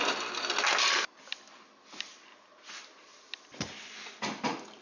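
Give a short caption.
Kitchen handling noises: clatter and clicks of dishes and utensils.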